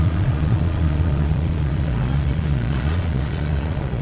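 Diesel freight train passing: a steady low rumble of locomotive engines and rolling coal hopper cars, with a faint steady tone that drops out about two and a half seconds in.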